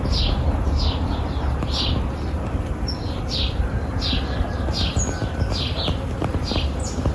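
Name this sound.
bird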